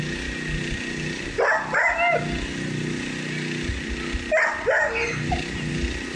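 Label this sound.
dog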